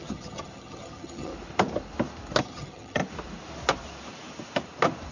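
Plastic interior pillar trim panel of a Dodge Journey clicking and snapping as it is worked loose from its retaining clips by hand. From about one and a half seconds in come roughly seven short, sharp clicks at uneven intervals.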